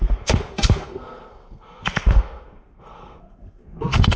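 Automatic gunfire at close range: a quick burst at the start, two single loud shots about half a second in, a short burst near the middle, and a longer rapid burst near the end.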